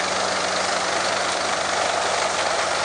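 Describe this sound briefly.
Planalto P 180 MST mobile wood chipper running steadily under load while chipping logs: a constant engine hum under a dense, even rush of noise, with no let-up.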